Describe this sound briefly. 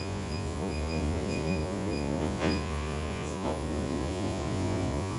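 Bakery dough divider and conical dough-rounding machine running with a steady mechanical rumble.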